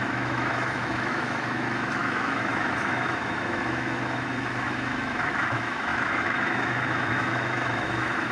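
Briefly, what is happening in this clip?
Water filter cap making machine running steadily: a continuous electric-motor hum with a whir from its rotary mould table and head.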